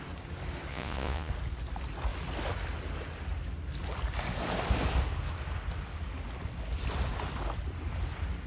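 Wind buffeting the microphone beside the sea: a steady low rumble with a few brief gusts, with no distinct engine or horn heard.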